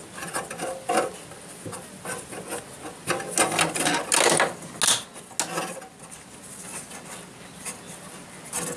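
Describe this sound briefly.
Hand tools clicking and scraping on a refrigerator's copper pipework while the filter-drier is being replaced.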